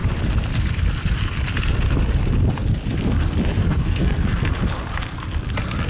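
Bicycle rolling over a rough stony track, the tyres crunching and the frame rattling as a steady uneven rumble with scattered crackles, mixed with wind buffeting the action-camera microphone.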